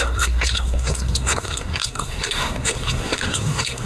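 Gum being chewed with the mouth open: an irregular run of small, wet clicks and smacks.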